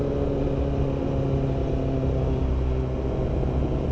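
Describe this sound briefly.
Kawasaki Z900's inline-four engine and exhaust heard from the rider's seat while riding in traffic, revs climbing and falling with the throttle and gear changes.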